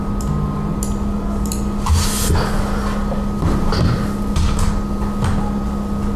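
Irregular clicks and light knocks of a computer mouse and keyboard being used at a desk, about eight in all, with a short rustle about two seconds in, over a steady low electrical hum.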